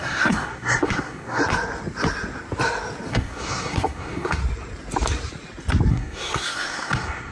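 Footsteps climbing stone steps: a short, sharp tap or scuff with each step, in a steady walking rhythm of a little under two steps a second.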